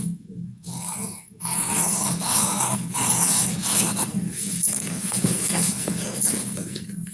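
Pen scratching across sketchbook paper shaded with soft pastel: a few short strokes, then near-continuous drawing strokes, with two sharp ticks in the second half. A steady low hum runs underneath.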